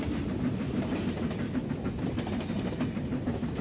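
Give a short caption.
Loud, continuous rumbling and rattling noise, heaviest low down, that starts and stops abruptly.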